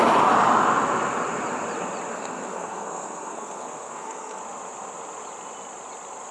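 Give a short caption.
Insects droning steadily at a high pitch.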